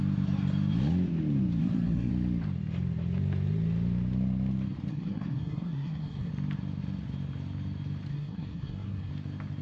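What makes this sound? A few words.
car engine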